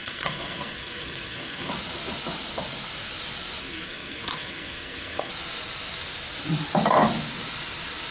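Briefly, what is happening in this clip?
Chopped onion, garlic and ginger frying in a nonstick pan.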